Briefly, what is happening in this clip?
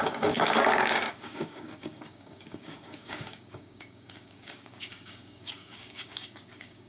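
Plastic pieces of a snap-together Transformers Construct-Bots Optimus Prime figure clicking and knocking as they are twisted and handled, mixed with the pages of a paper instruction booklet being turned.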